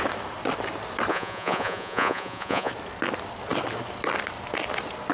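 Footsteps of someone walking at an even pace: a sharper step about once a second, with lighter steps between.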